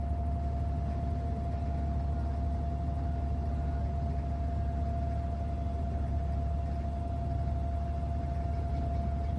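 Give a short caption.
A wooden abra water taxi's diesel engine running steadily under way: a deep, even drone with a thin steady whine above it.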